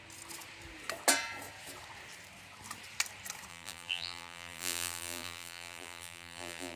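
Scattered knocks and clicks of firewood and a metal pan being handled on an open wood fire. The loudest is a single sharp knock with a short ring about one and a half seconds in. A bird gives one short rising chirp about halfway through.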